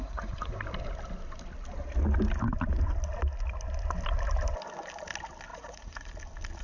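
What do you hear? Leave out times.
Muffled water sloshing and gurgling picked up by a camera under the water's surface, over a steady low rumble, with a few louder surges.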